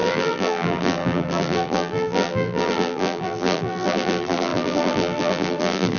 Viana do Castelo, Portugal - Orchestra
Orchestra in Viana Do Castello, Portugal, iPhone 5S
20 August 2016